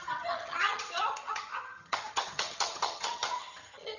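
Young women laughing hard, joined about a second in by a run of quick hand claps, about five a second, that stops shortly before the end.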